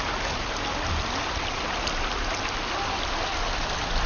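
Shallow rocky creek running over stones: a steady rush of water, with a couple of short low thumps about a second in and near the end.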